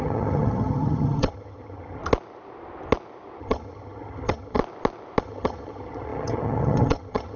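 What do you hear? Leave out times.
Beretta APX 9mm pistol firing about sixteen shots.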